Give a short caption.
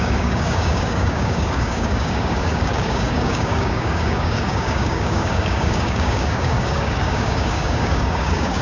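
Fountain jet splashing steadily into its pool, a continuous even rush of falling water over a steady low rumble.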